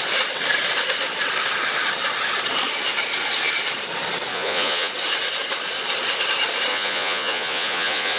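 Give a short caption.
Electric power tool running against wood in a steady whine, its tone shifting slightly and dipping briefly a few times.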